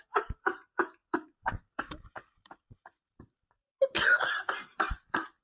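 A man laughing hard in short breathy bursts, about three a second, tailing off over a couple of seconds, then a second, louder fit of laughter near the end.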